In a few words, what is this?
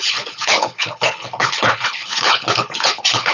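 banging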